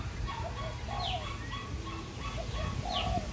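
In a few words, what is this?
dove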